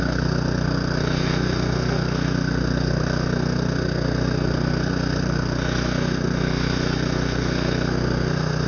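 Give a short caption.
An engine running steadily at idle, a constant drone.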